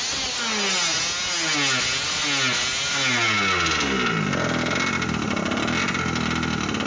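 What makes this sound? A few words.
moped engine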